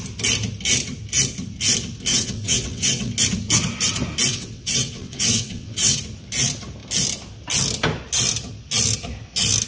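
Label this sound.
ratchet wrench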